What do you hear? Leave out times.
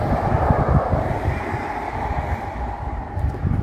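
A car passing on the road.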